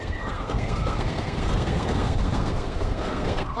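Viper wooden roller coaster's train running along the track, heard from on board: a continuous loud rumble and rapid clatter of the wheels on the rails.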